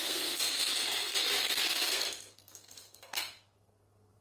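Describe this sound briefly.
A long chain of toy dominoes toppling one after another in a rapid, continuous clatter of small clicks.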